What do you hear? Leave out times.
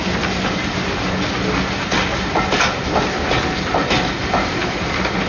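Railway passenger carriages rolling past at low speed, their wheels clicking and clattering irregularly over rail joints and points.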